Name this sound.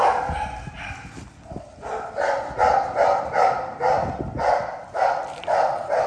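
dog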